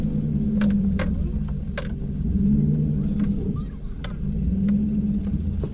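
A Jeep Grand Cherokee's engine running at low revs inside the cab as it crawls over a rough, muddy trail, the revs rising and falling a little. Sharp clicks, clunks and jangling rattles come from the cab as it bounces.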